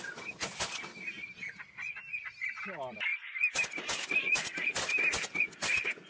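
Rapid run of duck and goose calls, honking and quacking in quick repeated notes, with a short break about three seconds in.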